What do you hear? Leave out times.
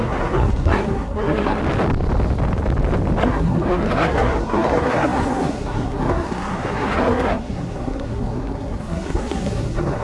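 Wind buffeting the microphone of a camera moving fast down a ski slope: a loud, rumbling rush that swells and drops in surges.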